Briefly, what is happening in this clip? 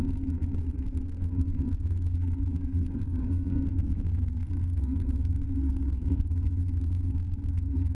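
Steady low rumble of wind buffeting and road vibration picked up by an action camera mounted on a road bike's handlebars while the bike is ridden. It runs unbroken and even, with no distinct events.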